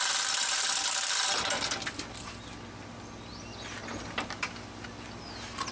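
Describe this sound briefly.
Hand-chain hoist being worked with an engine hanging from it.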